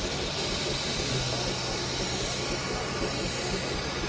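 A 1906 portable steam engine hissing steam steadily, with a low steady hum coming in about a second in.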